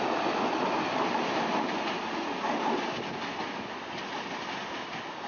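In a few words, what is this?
train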